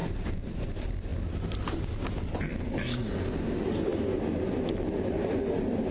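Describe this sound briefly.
Passenger train running at speed, heard from a carriage window: a steady rumble of wheels on rails with scattered sharp clicks.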